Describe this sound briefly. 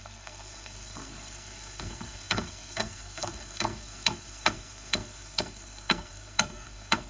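Bhatura dough deep-frying in hot oil in a shallow pan, a steady sizzle.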